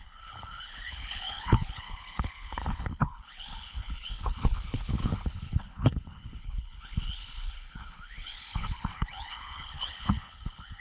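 Traxxas Raptor R RC truck's brushless electric motor whining, the pitch rising and falling again and again as the truck speeds up and slows, over irregular low thumps and rumble.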